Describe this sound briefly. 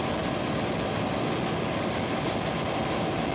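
Helicopter in flight heard from inside the cabin: a loud, steady drone of rotor and engine with a thin, constant whine on top.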